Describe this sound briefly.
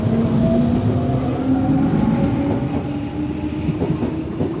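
Shizuoka Railway 1000-series electric train pulling away from a station: its traction motor whine climbs steadily in pitch as it accelerates.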